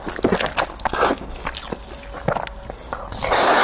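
A person eating instant noodles: quick wet chewing clicks and mouth smacks, then a long loud slurp of noodles near the end.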